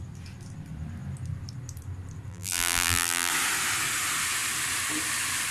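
Hot oil with fried cumin seeds (tadka) poured into a pot of yogurt kadhi, setting off a sudden loud sizzle about two and a half seconds in that keeps going. Before it, only a faint low hum.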